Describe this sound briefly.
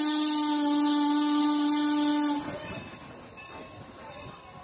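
Norfolk & Western #475 steam locomotive's whistle.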